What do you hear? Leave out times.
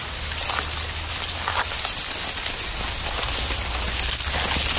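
Desert locust hoppers moving and feeding among grass.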